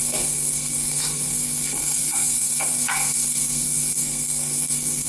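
Chopped onion, curry leaves and dried red chillies sizzling in hot oil in a non-stick kadai, being stirred, with a few short scrapes.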